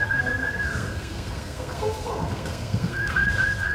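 Two long, wavering human whistles, each about a second long: a spectator whistling encouragement to a reining run, one at the start and one near the end. Under them, soft thuds of the horse's hooves in the arena dirt.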